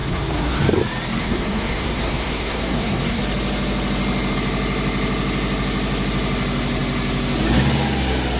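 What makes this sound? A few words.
car engine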